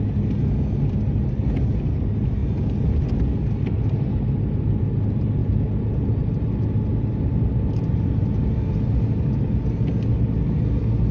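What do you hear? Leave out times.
Steady engine and tyre noise of a car driving on a wet road, heard from inside the cabin.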